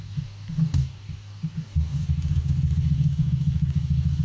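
A low rumble with a fast, even pulsing, swelling about two seconds in, after two short knocks near the start.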